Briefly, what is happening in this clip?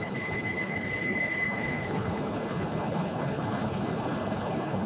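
E6 Series Shinkansen train's steady rushing running noise, echoing in an underground station, as it begins to pull out.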